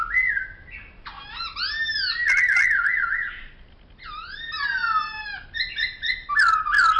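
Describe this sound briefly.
Poksay (laughingthrush) singing: a fast, varied run of loud whistled phrases that slur up and down and warble.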